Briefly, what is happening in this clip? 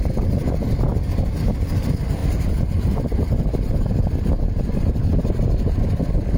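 Small motorboat under way: its engine runs steadily while water rushes along the hull, with wind buffeting the microphone.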